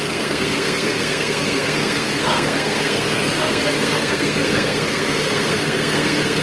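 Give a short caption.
Backhoe loader's diesel engine running steadily.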